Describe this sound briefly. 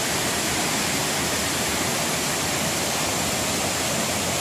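Water rushing steadily over the rock ledges and cascades of a small forest waterfall. The sound is loud and even.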